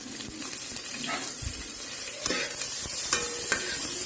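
Sliced onions sizzling in hot oil in a metal pan, a steady hiss. In the second half a metal spatula scrapes and clicks against the pan a few times as they are stirred.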